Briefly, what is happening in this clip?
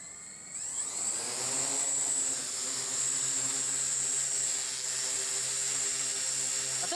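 The electric motors and propellers of a large eight-rotor octacopter (OFM GQuad-8) spin up with a rising whine.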